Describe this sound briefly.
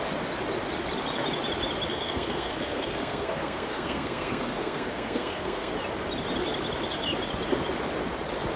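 Insects chirring in one steady high-pitched tone, faint, over quiet outdoor background noise, with a few faint brief chirps now and then.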